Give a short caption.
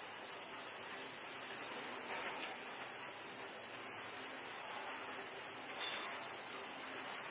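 A steady, high buzzing chorus of cicadas that runs on without a break.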